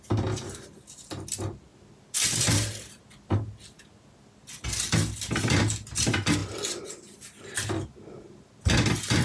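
Dried rose buds and petals being picked up and dropped into a metal candle mold: scattered crisp rustles and crackles, with small clicks of fingers and petals against the metal, in short clusters separated by brief silences.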